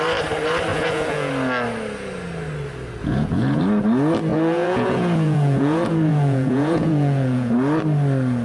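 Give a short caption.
BMW twin-turbo straight-six revved repeatedly at a standstill, its exhaust note climbing and falling back in quick blips, about a dozen in all.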